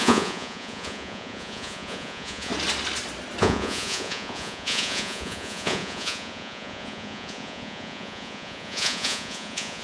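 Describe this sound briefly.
A cardboard box being unpacked: packing tape slit with a knife and flaps pushed open, with a few sharp knocks.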